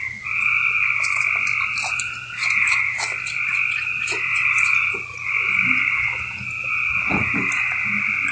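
A faint, steady nighttime chorus of calling creatures: a dense, continuous trill in two pitch bands that dips briefly every second or two. Scattered small crunching clicks come from raccoons chewing food.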